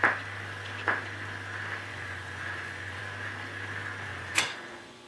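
Surface hiss of a shellac record under the steel-needle magnetic pickup of a 1929 Dr. Max Levy Elgraphon turntable, with a low steady hum and two sharp clicks in the first second. Just over four seconds in, a louder click comes, the hum stops and the hiss dies away.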